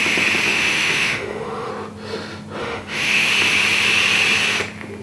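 Two long hissing draws on a Claymore RDA by Yacht Vape, air rushing through its tight, restrictive direct-lung airflow channels; the first ends about a second in, the second runs from about two and a half to four and a half seconds in, with a quieter breath between them.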